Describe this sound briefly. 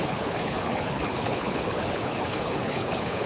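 River water rushing and splashing over stones in a shallow, fast run.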